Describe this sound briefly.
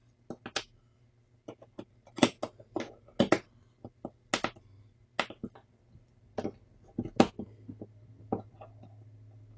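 Irregular small clicks and snaps of flex cable connectors being pressed home onto a smartphone's board sockets, with light handling of the phone's internal parts.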